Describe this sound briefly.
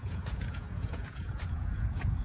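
Low, steady rumble of wind and handling noise on a phone microphone, with faint scattered clicks from a fishing reel being cranked as a fish is reeled in.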